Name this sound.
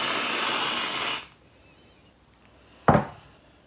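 whipped cream can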